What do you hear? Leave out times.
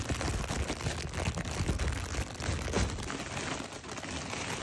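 Gift wrapping crinkling and rustling continuously as a present is unpacked by hand.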